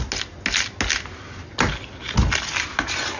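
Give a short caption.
A utensil stirring and scraping thick red velvet cake batter around a plastic mixing bowl, in irregular short strokes.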